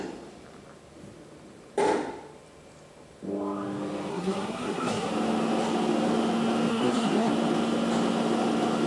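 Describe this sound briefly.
Two sharp clicks.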